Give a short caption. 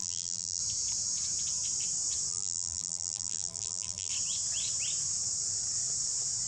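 Steady, high-pitched drone of an insect chorus.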